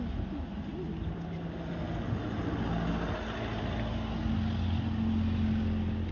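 A road vehicle's engine running as it passes close by, a steady low hum that grows louder toward the middle and eases off near the end.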